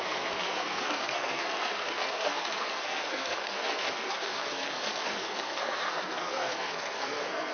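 Lake water rippling and splashing against the hull of a moving shikara, an even rushing hiss with small ticks of spray.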